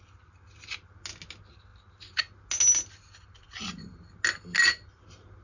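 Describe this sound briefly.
Light clicks, metallic clinks and scraping as a freshly cut brass clock wheel is worked by hand off its backing plate and arbor on a milling machine's dividing head.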